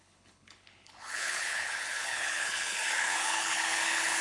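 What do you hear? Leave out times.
Handheld hair dryer blowing steadily with a constant motor hum, pushing wet alcohol ink across the painting surface.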